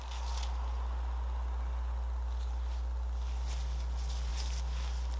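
Steady low rumble of wind on the microphone, with a few faint footsteps on grass near the end as a disc golfer takes his run-up to throw.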